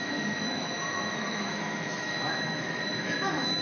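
Steady machine noise from a running LED aging test line and its power equipment, with a constant high-pitched whine over a low hum.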